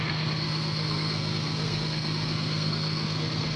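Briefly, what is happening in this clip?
Fishing boat's engine running steadily: an even low hum with a faint high whine above it, unchanging throughout.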